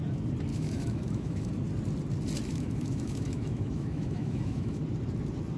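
Steady airliner cabin drone from the engines and airflow in flight, a constant low rumble. A plastic snack wrapper crinkles faintly a couple of times.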